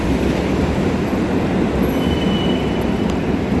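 Steady low rumble of city street noise, a heavy-traffic or subway-like roar, with a faint thin high whine briefly about two seconds in.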